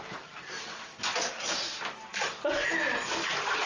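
Water sloshing in a bathtub of ice water as a person steps in and sits down, with a brief burst of sound a little over a second in and a short voice about three seconds in.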